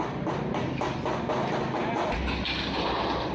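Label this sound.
mallet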